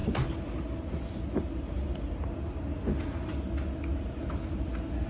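Steady low background hum with a faint steady tone, and a few light rustles and ticks as folded quilting fabric is handled.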